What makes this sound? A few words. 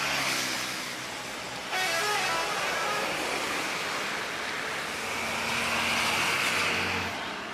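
bus horn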